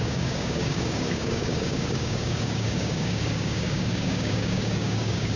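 High-pressure water spray from a Belanger Kondor KL1 touchless car wash's wash arm pelting the car's glass and body, heard from inside the cabin as a steady rushing hiss with a low rumble.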